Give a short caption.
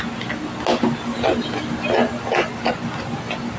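A blue plastic utensil knocking and scraping against a perforated stainless-steel colander and a plastic tub while potato is mashed. The knocks are irregular.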